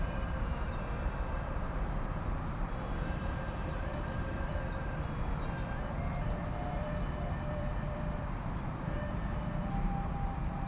Tianya, Sanya, Hainan, China - Traditional flutes in an urban mangrove pavilion
On a pavilion walkway outside a fragment of mangrove forest in Sanya city, an older couple play a traditional wind instrument to notation taped to a wall. Birds sing in the mangroves, and the occasional fish jumps in the river, while traffic rumbles and beeps past according to the traffic lights.
Recorded on Sony PCM-M10 with built-in microphones.
Hainan Sheng, China, 8 April 2017, 18:29